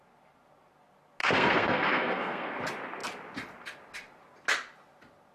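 Gunfire: a loud gunshot about one and a half seconds in that echoes for about two seconds, a few fainter sharp cracks, then a second loud, short shot near the end.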